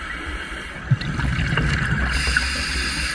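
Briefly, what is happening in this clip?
Scuba diver breathing through a regulator underwater.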